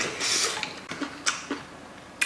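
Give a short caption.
Close-miked mukbang eating: chewing and biting into sundae gukbap and kimchi, with chopsticks and a wooden spoon clicking against an earthenware pot.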